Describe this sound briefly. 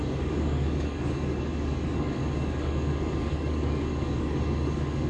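Cabin noise of an Airbus A321 airliner in flight, heard inside the cabin: a steady, unchanging drone of the jet engines and rushing air, deepest at the low end, with a few faint steady whining tones above it.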